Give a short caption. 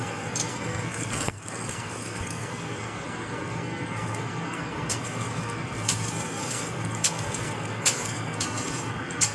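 Egg omelette with spring onion sizzling in hot oil in a stainless steel wok, over a steady low hum. A few light clicks of a metal spatula against the pan are scattered through it.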